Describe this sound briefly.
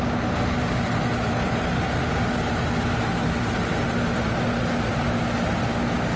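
Bizon combine harvester running at a constant, steady speed while cutting and threshing a pea crop that lies flat on the ground.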